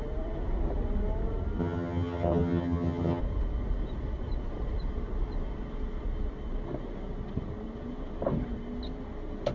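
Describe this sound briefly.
Car cabin rumble from engine and tyres on a wet road.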